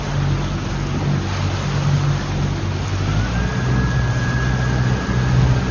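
Yamaha 175 outboard motor running steadily with the boat under way, its low hum over the rush of the wake and wind. A thin steady high whine comes in a little past halfway.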